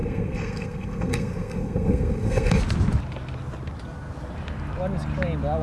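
A football being punted: a loud, sharp smack of the foot on the ball about two and a half seconds in, with a lighter smack about a second and a half before it. Wind rumbles on the microphone throughout.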